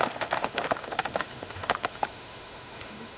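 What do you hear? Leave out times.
Irregular crackling and rustling clicks, like fingers and grip moving on a handheld camcorder's body.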